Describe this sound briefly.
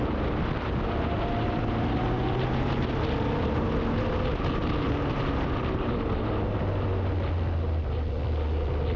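Hillman Imp's rear-mounted four-cylinder engine running steadily as the car drives along, with road noise.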